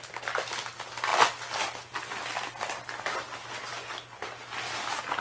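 Plastic and foil packaging crinkling and rustling in irregular crackles as a cosmetics bag is handled and opened, with the sharpest crackle about one and a half seconds in.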